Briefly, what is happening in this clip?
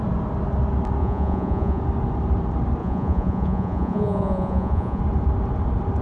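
Steady low rumble of engine and road noise inside a car's cabin, with a few steady droning tones in it.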